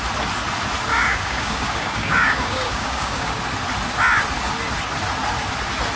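A bird giving several short calls, a second or two apart, over a steady low rumble.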